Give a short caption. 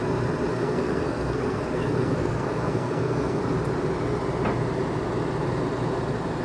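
Steady, even rushing hum.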